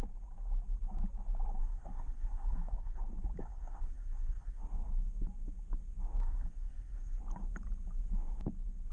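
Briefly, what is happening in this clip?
Lake water sloshing and gurgling against an action camera strapped to a swimming dog's back, riding at the waterline.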